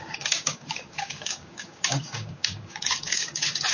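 Plastic packaging crinkling and small packaged items clicking and knocking together as hands rummage through a cardboard box of products, in quick irregular bursts.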